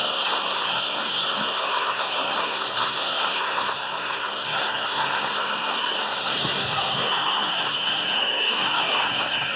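Electric rotary sander with a sandpaper disc running against a wooden boat hull, sanding off grime to bare wood: a steady hiss with a faint whine that wavers slightly in pitch.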